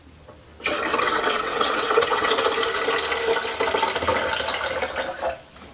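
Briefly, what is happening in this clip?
Filtered water poured from a pitcher into a Keurig K-Slim coffee maker's plastic water reservoir.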